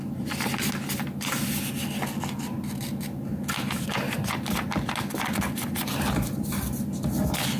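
Origami paper being folded in half and creased by hand: faint, irregular crackles and rustles of the paper.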